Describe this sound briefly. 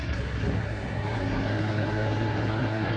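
BMW GS motorcycle engine running at cruising speed under a steady rush of wind.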